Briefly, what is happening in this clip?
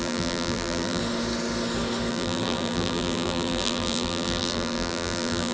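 Pressure washer running steadily with a constant motor tone, its water jet hissing as it blasts dirt off a concrete sidewalk.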